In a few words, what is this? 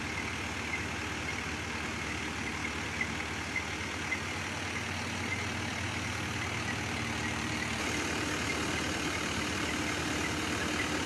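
tractor engine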